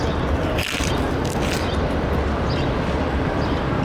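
A person chewing a mouthful of rice and crackers, with one short crunch about a second in and a few faint mouth clicks after, over a steady low background hum.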